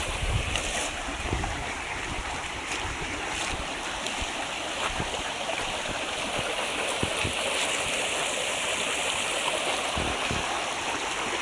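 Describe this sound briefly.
Shallow rocky brook running over stones: a steady rushing babble of water. A few low thumps are scattered through it.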